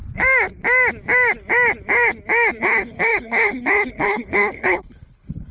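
Mallard hen duck call blown close by, a run of about a dozen loud quacks that come slightly faster and drop a little in pitch toward the end, then stop about four and a half seconds in: calling to bring circling mallards into the decoys.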